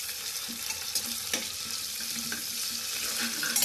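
Sliced onions sizzling in hot oil in a pressure cooker, stirred with a ladle that scrapes and clicks against the pot a few times.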